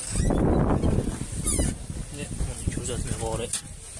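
Boot lid of a Gentra sedan being unlatched and lifted, with a loud rush of handling noise in the first second and a brief high squeak, then voices in the background.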